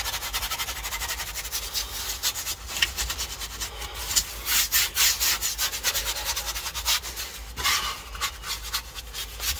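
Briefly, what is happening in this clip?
Detailing brush scrubbing foamed cleaner into the plastic centre console of a car, a fast run of short scratchy back-and-forth strokes, fairly faint.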